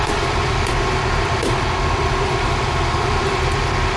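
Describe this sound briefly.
Boxing gloves smacking leather focus mitts in scattered sharp hits.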